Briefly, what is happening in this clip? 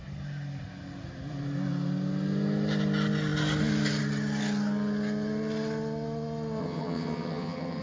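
Motorcycle engines running through a hairpin bend, one bike after another, their revs rising and falling as the riders roll off, change gear and accelerate out of the curve.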